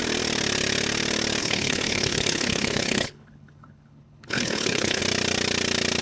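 Air-over-hydraulic pump on a 20-ton shop press running steadily as the ram presses a spherical bushing into a Nissan 300ZX rear upright. It stops for about a second a third of the way in, then starts again, and a low steady hum joins near the end.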